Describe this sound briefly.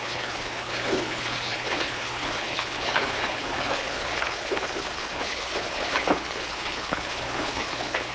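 Steady hiss and hum of an old film soundtrack.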